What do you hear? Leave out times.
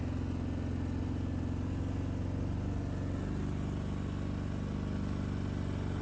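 Small vehicle engine running steadily at an even pitch while driving.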